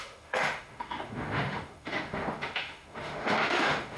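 Kitchen utensils and dishes clinking and clattering: a sharp clink about half a second in, then a burst of rattling near the end as a utensil drawer is rummaged through.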